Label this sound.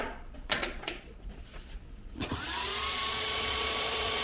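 heat gun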